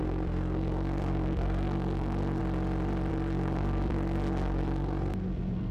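Superbike engine idling steadily through an Austin Racing aftermarket slip-on exhaust, a loud, even note with no revs. About five seconds in it cuts abruptly to another sport bike idling through an SC-Project exhaust, with a duller, bassier note.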